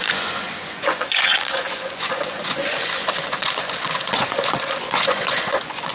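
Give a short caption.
Atlas beetle and Japanese giant stag beetle grappling on a bark-covered log: irregular scratching and clicking of their legs on the bark and their hard shells knocking together, busiest through the first two-thirds and sparser after.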